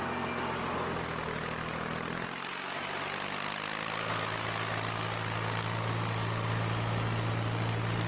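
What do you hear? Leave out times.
Farm tractor engine running steadily as the tractor drives across a tilled field.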